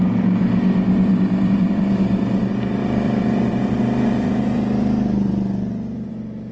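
Miata's newly fitted 331-cubic-inch Ford V8 running on its first drive, a steady engine note that grows fainter about five and a half seconds in as the car moves off into the distance.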